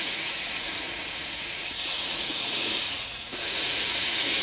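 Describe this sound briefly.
A rice cake (kirimochi) coated in sweet gochujang tteokkochi sauce, sizzling in a hot nonstick frying pan as a steady hiss.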